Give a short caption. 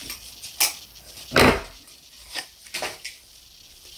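Handling noise as clothes are taken up and moved about on a desk: a few brief knocks and rustles.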